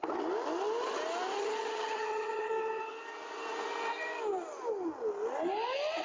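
EGO 56-volt CS1804 18-inch cordless chainsaw cutting branches off a log: its brushless motor spins up to a steady high whine. About four and a half seconds in the pitch drops as the motor winds down, then it spins straight back up to speed.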